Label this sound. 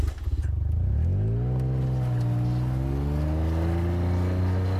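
utility vehicle engine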